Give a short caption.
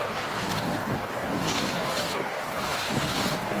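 Rubber boots splashing and sloshing through flooded grass at a walking pace, a splash with each step, with wind buffeting the microphone.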